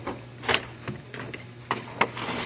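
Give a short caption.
A handful of faint, scattered clicks and light knocks.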